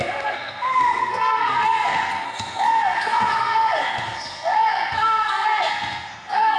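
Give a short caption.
Basketball game in a sports hall: spectators shouting and chanting, with the ball bouncing on the court.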